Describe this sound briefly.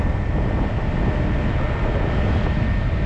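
Honda PCX 150 scooter's single-cylinder engine running at a steady road speed, under heavy wind and road noise.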